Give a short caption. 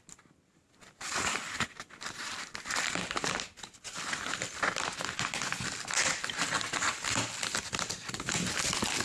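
Padded paper mailer being torn open and crinkled while hands rummage inside it. Later come a few short knocks as the small spray bottles are taken out and set down on the table.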